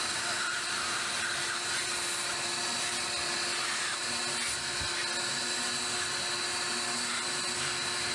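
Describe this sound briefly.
Vacuum cleaner running steadily with a high whine as its hose nozzle sucks debris off a car's floor carpet.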